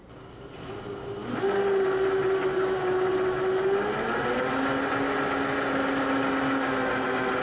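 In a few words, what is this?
film editor motor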